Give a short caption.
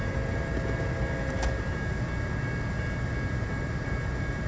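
BNSF mixed freight train rolling past, heard from inside a car.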